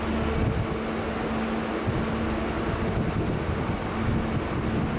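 Wind buffeting the microphone over a steady low rumble, with a faint hum that comes and goes.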